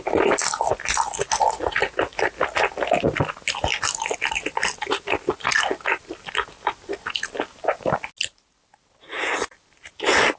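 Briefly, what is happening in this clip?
Biting and chewing of a ketchup-topped sausage hot dog bun, mouth sounds of soft bread and sausage in bursts with brief pauses.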